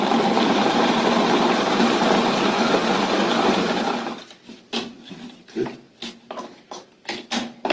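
Small food processor running steadily, chopping frozen apple pieces with egg white and sugar into a sorbet; it stops about four seconds in. Irregular clicks and knocks follow as the plastic lid is taken off and a spoon works in the bowl.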